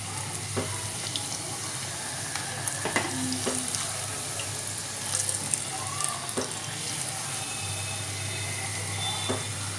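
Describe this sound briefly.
Potato and onion pakoras in gram-flour batter deep-frying in hot oil, sizzling steadily, with a few light clicks and pops.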